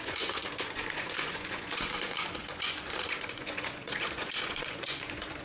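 Blueberries dropping a few at a time into a plastic blender jar: irregular light clicks and taps, several a second.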